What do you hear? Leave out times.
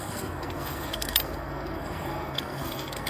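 Metal climbing hardware, carabiners and pulleys of a 3-to-1 haul system, clinking and scraping in scattered sharp clicks as the haul rope is pulled through, over a steady low rumble.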